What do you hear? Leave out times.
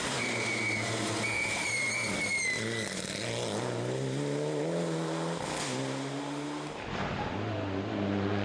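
Mitsubishi Lancer Evo IX rally car's turbocharged four-cylinder engine at full throttle, the note climbing in pitch and dropping back at each upshift, over and over.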